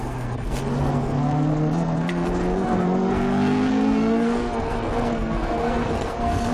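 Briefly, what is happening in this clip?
Honda Integra Type R DC2's 1.8-litre four-cylinder VTEC engine at full effort on a circuit lap, heard from inside the cabin. The note climbs in pitch under acceleration and drops away when braking for corners, several times over, holding steady at high revs in between.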